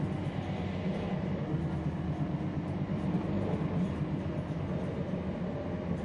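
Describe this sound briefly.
The Cummins ISL9 inline-six diesel of a NABI 40-SFW transit bus, running under way and heard from on board.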